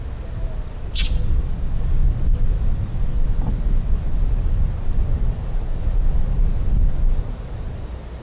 Soundscapes > Urban
AMBSea-Summer Predawn gravel road alongside lagoon, crickets, owl, birdsong, distant traffic 6AM QCF Gulf Shores Alabama Zoom H3VR
Pre-dawn on a Gravel Road near Little Lagoon, Gulf Shores, Alabama. Owls, birds, crickets, wind, distant traffic